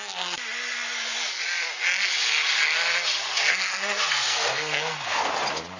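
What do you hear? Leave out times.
Rally car engines revving hard as several cars pass one after another, the pitch repeatedly climbing and dropping as the drivers accelerate, lift and change gear, over a steady hiss of tyres on the snowy road.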